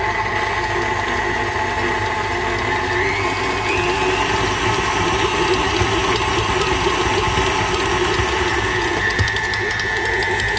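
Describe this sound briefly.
KitchenAid Artisan tilt-head stand mixer running, its motor giving a steady whine as the dough hook kneads bread dough in the steel bowl.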